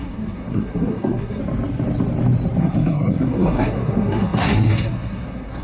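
Engine of a truck-mounted boom lift running steadily, with a few sharp knocks and one louder thud a little past the middle.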